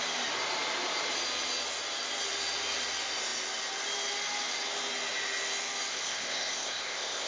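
Festool plunge track saw running along its guide rail, cutting through a glued-up pine 2x4 desktop with a steady, even sound.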